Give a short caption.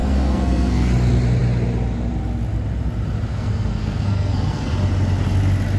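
A convoy of diesel farm tractors driving past with a deep, steady engine drone that swells as the nearest machines pass.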